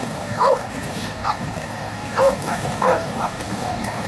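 Bulldog barking: about four short, single barks, spaced unevenly.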